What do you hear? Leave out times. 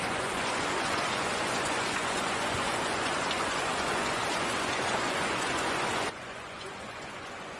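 Steady rainfall, an even hiss with no distinct drops standing out.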